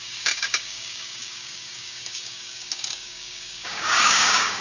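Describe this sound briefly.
Machining center running with a steady hum, with scattered sharp metallic clicks and knocks as a round blank is clamped in the chuck with a T-handle key.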